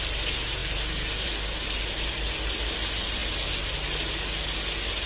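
Sliced onions, chopped coriander and mint leaves frying in hot oil in a pot: a steady sizzle.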